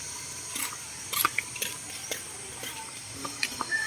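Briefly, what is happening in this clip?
Scattered light clicks and rustles of people walking, with a plastic bag swinging.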